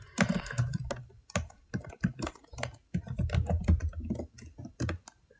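Typing on a computer keyboard: a quick, uneven run of key clicks that stops about five seconds in.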